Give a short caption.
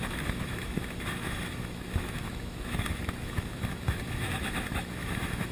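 River water splashing and lapping at the surface close by, with wind buffeting the microphone.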